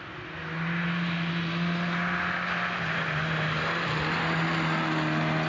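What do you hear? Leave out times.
Subaru Impreza WRX STI rally car's turbocharged flat-four engine accelerating hard.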